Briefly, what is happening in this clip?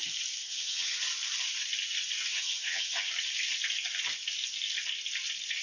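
Hot oil sizzling and crackling steadily around battered rohu fish pieces deep-frying in a wok, the fish done and being lifted out with metal tongs, with a few light clicks of the tongs.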